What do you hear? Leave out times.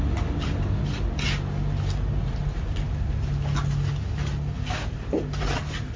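A shovel scraping and dabbing wet mud and coals along the edge of a corrugated metal lid, sealing a pit oven: scattered short scrapes and knocks over a steady low hum.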